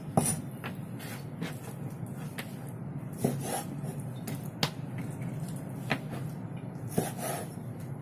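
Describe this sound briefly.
Chinese cleaver cutting beef short ribs apart along the bone on a wooden cutting board: irregular knocks of the blade against the board.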